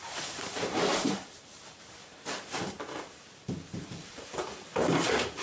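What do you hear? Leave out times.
Cardboard box and Avegant Glyph headset being handled: rustling and scraping as the headset is lifted out of the box's card insert and set down on a table.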